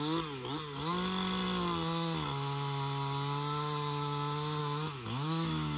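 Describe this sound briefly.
Two-stroke chainsaw with a dull chain cross-cutting pine logs, revving high under load with the pitch sagging as it bites.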